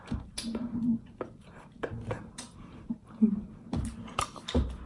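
Hands slapping, tapping and brushing against each other while signing, a scatter of short clicks and knocks, with brief low hums from the signer's mouth between them.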